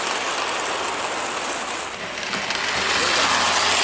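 Model train running on a layout track, a steady mechanical whir and clatter that grows louder about three seconds in as it comes closer.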